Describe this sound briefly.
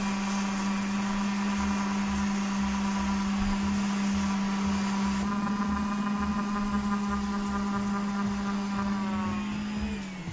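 Angle grinder running steadily with an abrasive disc, grinding down the glue-covered magnet rotor of a brushless DC solar pump motor so that it clears the stator.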